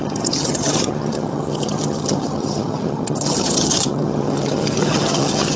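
Papery outer bark of a birch being torn off the trunk by hand in thin strips: two crinkly tearing rustles, near the start and about halfway through.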